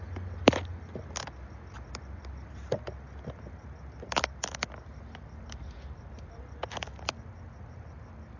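Low steady rumble of a bi-level passenger train moving off into the distance, with scattered sharp clicks and crunches from the handheld camera being moved.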